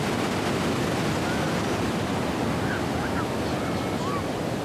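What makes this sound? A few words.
ocean waves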